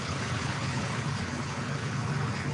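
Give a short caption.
Heavy highway traffic: large trucks passing close by, a steady rumble of engines and tyres.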